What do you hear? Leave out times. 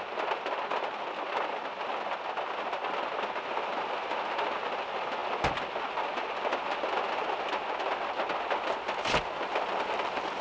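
Steady rain falling on a car.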